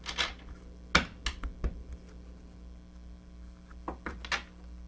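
Tarot cards being shuffled and handled: a scattering of short, sharp card clicks and slaps over a steady low mains hum.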